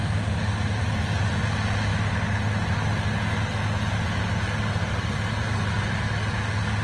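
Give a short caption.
Diesel engine of corn-harvest machinery running steadily, with a strong low hum.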